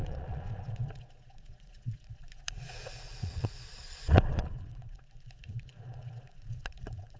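Underwater ambience: a low rumble with bubbling and small clicks, a hissing rush near the middle, and one loud thump about halfway through.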